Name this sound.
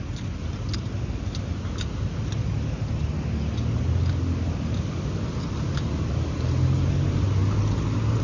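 stream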